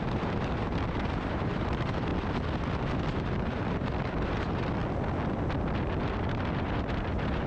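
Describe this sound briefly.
Steady wind noise buffeting the microphone on a motorcycle riding at speed, with the rush of the bike and road underneath.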